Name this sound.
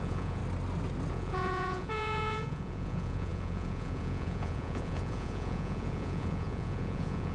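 locomotive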